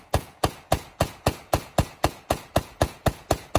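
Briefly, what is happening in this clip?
AK-pattern rifle fired in rapid single shots.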